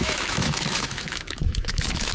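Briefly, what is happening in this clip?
Plastic bags crinkling and rustling as a hand rummages through a clear plastic storage bin of bagged items, in a continuous stream of crackles.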